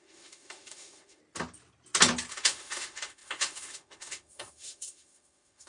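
A wooden door being handled and opened: a few knocks and latch clicks, the loudest about two seconds in, followed by lighter clicks and rattles.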